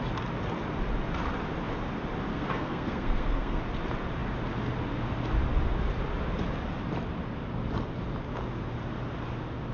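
Steady low rumbling background noise with faint, irregular clicks, and two dull low thumps about three and five and a half seconds in.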